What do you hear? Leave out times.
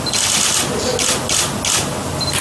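Camera shutters clicking several times during a posed handshake photo, with a few very short high beeps between the clicks.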